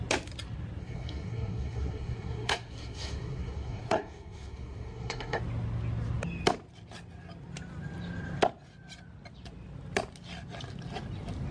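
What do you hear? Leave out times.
Cleaver chopping through raw chicken onto a thick wooden chopping block.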